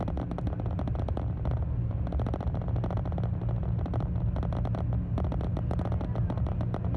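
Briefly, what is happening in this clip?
Inside a 211-series electric multiple-unit train, rolling and gathering speed.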